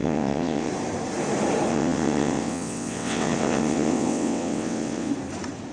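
Steel roller coaster train rumbling along its track as it runs past, with a few clicks and rattles from the wheels and cars; the rumble fades a little near the end.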